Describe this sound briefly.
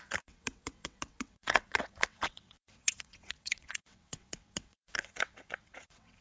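Close-up fingertip taps and scratchy rubbing on a hard surface, many quick sharp clicks coming in runs. It stops and starts abruptly several times.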